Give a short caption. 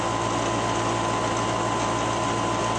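Steady room hum and hiss from a running appliance such as an air conditioner, with a constant high-pitched whine over a low drone and no distinct events.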